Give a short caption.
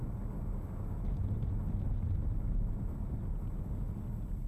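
Chevrolet Camaro driving, heard inside the cabin as a steady mix of engine and tyre noise.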